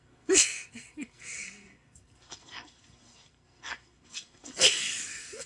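Yorkshire Terrier puppy giving several short, high yips and barks, the loudest about five seconds in.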